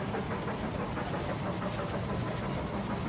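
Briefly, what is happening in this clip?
Ffestiniog Railway narrow-gauge passenger carriages rolling past close by: a steady rumble and clatter of wheels on the rails.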